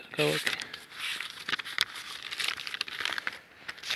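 Close rustling and crackling of dry leaves and twigs, with many small snaps, as the camera is moved through a brush blind, after a brief spoken syllable.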